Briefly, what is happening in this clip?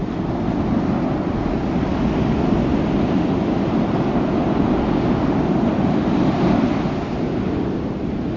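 Ocean surf: a continuous rush of waves that swells and ebbs as sets come in.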